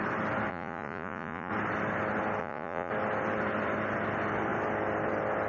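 Steady outdoor ambient noise: a continuous even rush with a faint low hum underneath and no distinct events.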